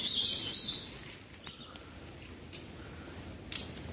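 Forest insects droning on one steady high-pitched note, with birds chirping during the first second and a few faint clicks later on.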